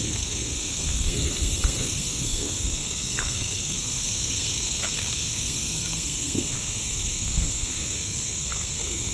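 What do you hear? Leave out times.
Steady high-pitched chorus of summer insects, an unbroken hiss.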